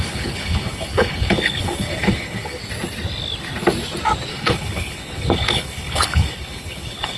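Irregular knocks and clicks of handling aboard a small fishing boat, over a low rumble of water and motion; one sharp knock stands out about halfway through.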